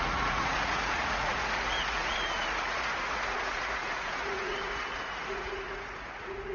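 Large stadium crowd applauding and cheering after a big ensemble hit, the applause fading away steadily. From about three and a half seconds in, a soft held note repeats quietly underneath.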